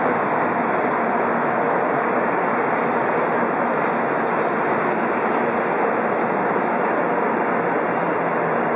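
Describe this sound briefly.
N700 series Shinkansen train running along the platform as it arrives and slows: a steady, loud rush of wheels and running gear.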